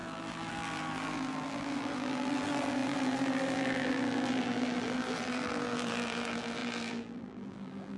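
Racing sports car's engine going by on the track. It grows louder to a peak about three and a half seconds in while its pitch slides slowly down, then turns suddenly duller near the end.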